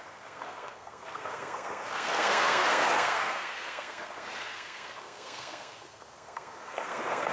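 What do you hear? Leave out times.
Ocean surf.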